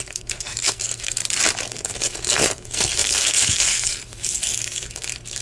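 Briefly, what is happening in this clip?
Plastic shrink-wrap and foil card-pack wrappers from a 2017 Bowman Chrome baseball box crinkling and tearing as they are ripped open by hand.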